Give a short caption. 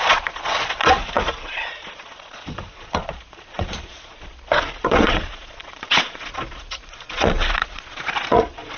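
Wooden roof poles, several of them birch, knocking and clattering against each other as they are shifted and laid side by side, in irregular knocks with rustling between them.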